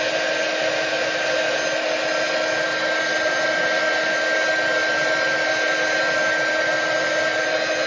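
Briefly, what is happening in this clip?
Handheld craft heat tool blowing steadily, its fan running with a constant airy rush and a steady whine, used to dry ink on a paper tag.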